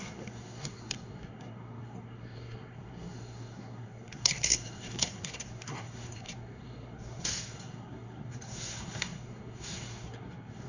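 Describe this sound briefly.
Plastic model kit parts clicking and rattling as they are handled and set down on a cutting mat, in scattered short bursts with a few sharper clicks, over a low steady hum.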